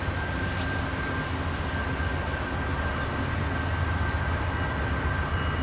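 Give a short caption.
Train rumbling steadily and growing louder as it nears, with faint thin high whines over the low rumble.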